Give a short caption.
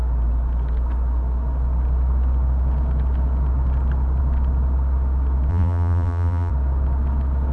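Convertible car driving, a steady low rumble of engine, tyres and wind.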